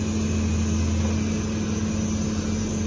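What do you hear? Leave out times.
Caterpillar 320C excavator's six-cylinder diesel engine running steadily while it digs.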